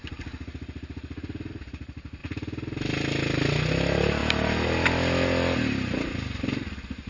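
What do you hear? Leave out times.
Yamaha Grizzly ATV engine revving up and down as it churns along a muddy, water-filled trail.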